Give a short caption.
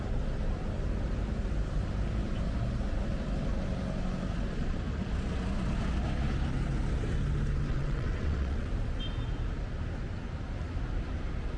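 Steady road traffic on a busy city avenue: a continuous rumble of car engines and tyres.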